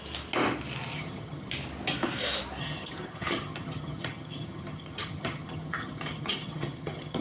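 Forks clicking and scraping on metal plates while fried momos are chewed, with a sharp clink about half a second in.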